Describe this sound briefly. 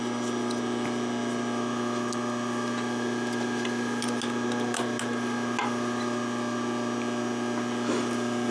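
Sewing machine's metal bobbin and bobbin case handled during a bobbin change after the bobbin thread ran out: scattered light metallic clicks and clinks.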